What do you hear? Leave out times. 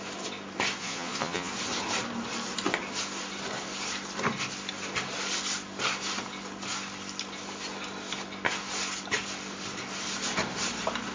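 Hands kneading soft yeast dough in a plastic bowl: faint, irregular squishes, pats and knocks against the bowl, over a low steady hum.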